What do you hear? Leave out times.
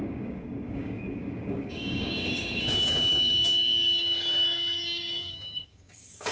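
CAF metro train rolling slowly on its steel wheels on rails.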